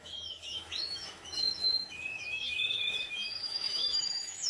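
Red-factor canaries in a room of breeding cages chirping and singing together: overlapping high trills and quick chirps, with a run of short downward-sweeping calls near the end.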